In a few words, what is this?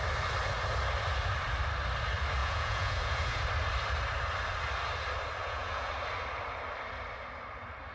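jet engine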